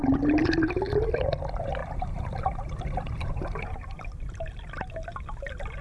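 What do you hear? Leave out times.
Water heard from a microphone that has just gone under the surface: a loud rush of bubbles and churning water with many small pops and ticks.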